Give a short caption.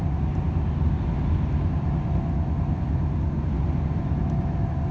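Volvo FH 500 truck on the move: its 13-litre six-cylinder diesel drones steadily, mixed with road and tyre noise and a faint steady whine.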